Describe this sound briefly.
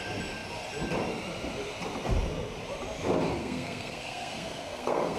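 Several electric mini-class RC cars racing on a carpet track: the steady whine of their motors and gears over tyre noise.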